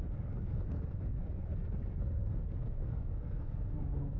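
Royal Enfield Meteor 350's single-cylinder engine running while the motorcycle is ridden, under steady loud wind and road rumble on the microphone.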